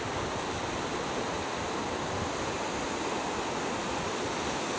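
Steady wash of ocean surf breaking and running up a sandy beach, a continuous rushing noise.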